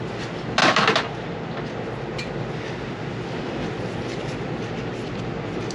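Metal shotgun bolt parts handled together, giving a quick run of sharp clicks about a second in and a few faint ticks after, over a steady low hiss.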